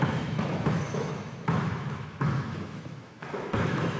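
Basketball bouncing on a gym floor, four bounces less than a second apart.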